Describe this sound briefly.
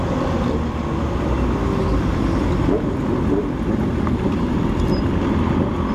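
Motorcycle running on the road, heard from the rider's own bike, under a steady rush of wind on the microphone.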